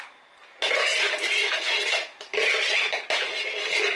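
Metal spoon scraping the inside of a metal tin of dulce de leche, in three scratchy bursts starting about a second in, with a few clicks of spoon on tin.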